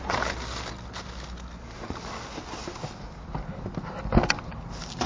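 Hand rummaging through packed dumpster trash: plastic wrap and cardboard rustling and shifting, with scattered clicks and one sharp knock about four seconds in.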